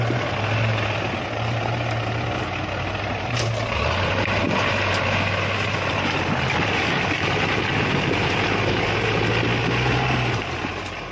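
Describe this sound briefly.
Off-road 4x4's engine running at low speed with a steady hum as it crawls over rough ground.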